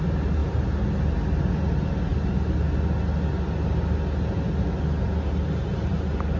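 Steady drone of dense city street traffic, mostly motorbikes, with no distinct horns or other single events standing out.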